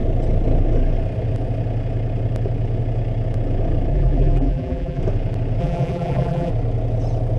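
Tractor engine running steadily at idle, heard from inside the cab, swelling slightly about half a second in and again around the middle.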